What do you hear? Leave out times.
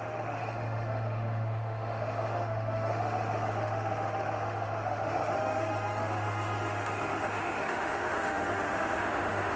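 Electric hydraulic pump system of a 1/14-scale Stahl/Liebherr 742 RC bulldozer running steadily under a low hum.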